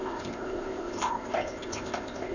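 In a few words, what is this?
water splashing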